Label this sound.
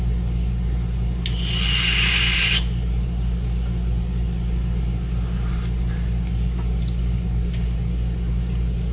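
vape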